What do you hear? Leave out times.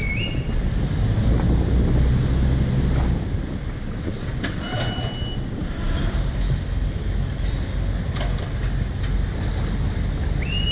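Bangkok river taxi boat's engine rumbling, with water churning and wind along the hull.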